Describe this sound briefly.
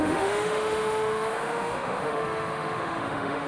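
Onboard sound of a bracket-racing dragster's engine. It runs steadily.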